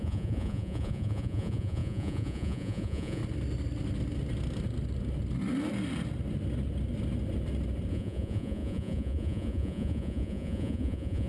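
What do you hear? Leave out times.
Car engine running steadily with a low rumble.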